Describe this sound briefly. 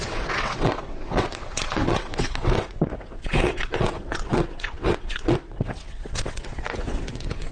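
Matcha-dusted ice being bitten and chewed.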